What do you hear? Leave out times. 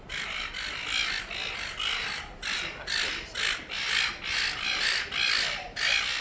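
Silver gulls squabbling.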